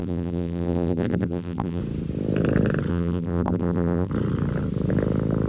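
A cat purring steadily, close up, opening with a brief pitched call that bends up and down.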